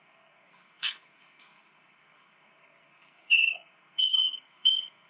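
Chalk on a blackboard: a sharp tap about a second in, then three short, high, steady-pitched squeaks in quick succession as the chalk is drawn across the board while writing.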